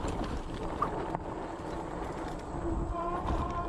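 Wind buffeting the microphone over the rumble of a Magicycle fat-tire e-bike's tires rolling over a bumpy dirt track, with a couple of knocks from bumps about a second in.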